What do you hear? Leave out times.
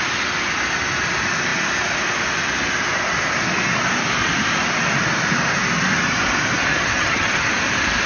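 High-pressure washer jet spraying water onto a tractor's engine and fender: a steady hiss of spray on metal that starts suddenly.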